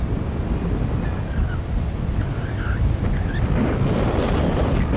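Wind buffeting the microphone of a camera carried by a paraglider pilot in flight: a steady low rushing rumble that swells briefly a little past the middle.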